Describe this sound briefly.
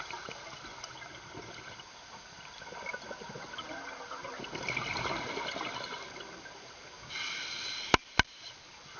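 Scuba diver breathing through a regulator underwater.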